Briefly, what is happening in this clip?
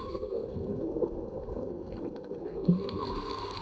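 Underwater sound picked up by a camera below the surface: a steady low hum with water sloshing and gurgling.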